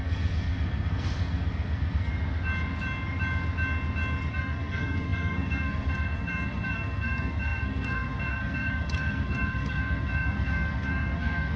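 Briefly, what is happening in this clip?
Approaching diesel freight train's multi-chime air horn blowing for a grade crossing.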